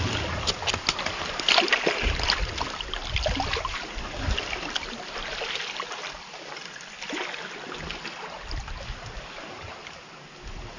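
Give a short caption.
Sea water washing and splashing among shoreline rocks, swelling and fading in irregular surges.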